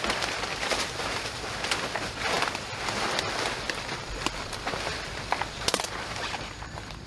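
Dry leaves and twigs rustling and crackling underfoot and against the body, with many sharp snaps, as someone pushes through leaf litter and undergrowth.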